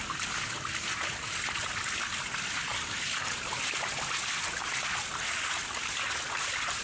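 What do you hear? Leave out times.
Hands splashing and sloshing in shallow muddy water, a steady run of small splashes and trickles as they grope through the mud.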